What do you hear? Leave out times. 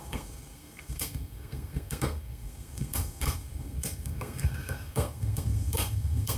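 Small metallic clicks at irregular intervals, a dozen or more sharp ones scattered through, from a short hook pick working the pin stack of a euro-profile cylinder lock held under tension from a tension wrench, over a low handling rumble.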